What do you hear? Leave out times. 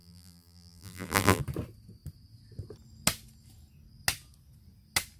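Machete chopping into a thin sapling trunk.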